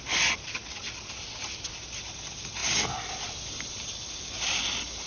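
Corrugated cardboard being rolled tightly by hand, making three brief, faint scraping rustles.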